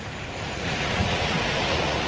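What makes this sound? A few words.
ocean waves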